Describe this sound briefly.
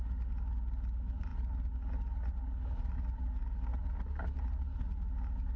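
Side-by-side UTV engine running steadily while driving the trail, a deep even drone with a few faint clicks and rattles scattered through.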